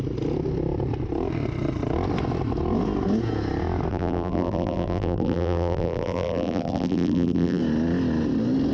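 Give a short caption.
Dirt bike engine under way, the revs rising and falling continuously as the throttle is worked.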